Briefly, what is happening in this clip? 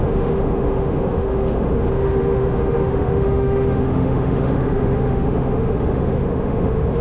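Diesel engine of a 1998 MAN NG 262 articulated city bus running steadily under way, a constant engine drone over road rumble that drifts gently in pitch.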